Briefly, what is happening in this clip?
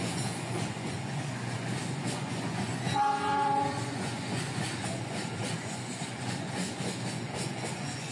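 Container freight train wagons rolling past close by, a steady rumble and clatter of wheels on the rails.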